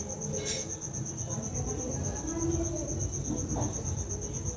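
A steady, high-pitched, rapidly pulsing trill like an insect's chirping, with faint voices low in the background.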